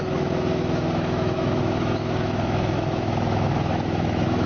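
Small riding lawn tractor engine running steadily as it tows a train of barrel cars past.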